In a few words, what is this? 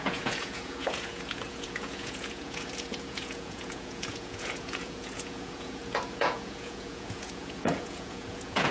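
wok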